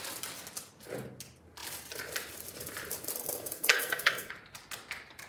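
Plastic candy wrapper crinkling as a packet of M&Ms is torn open, then the candies rattling into a plastic mixing bowl, loudest about three and a half seconds in.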